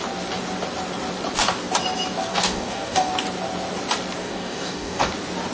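Scattered sharp clicks and taps of a small screwdriver and a laptop hard drive's metal mounting bracket being handled, about six in all at uneven intervals, over a faint low steady hum.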